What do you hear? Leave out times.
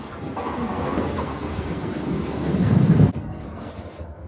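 Manual pallet jack carrying a loaded pallet, rolling and rattling over the wooden plank floor of a box truck.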